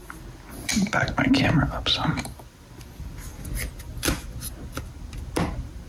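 Trading cards handled quietly and laid flat on a granite countertop: a few light, sharp taps, about a second in and twice near the end, with soft card sliding between.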